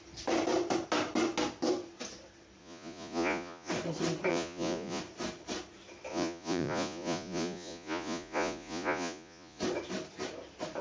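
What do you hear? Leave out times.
Pestle working spices in a mortar: a stretch of steady scraping.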